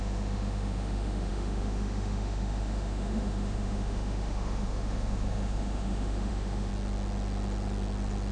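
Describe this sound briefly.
Steady low hum with an even hiss underneath, unchanging throughout: the background noise of the recording setup.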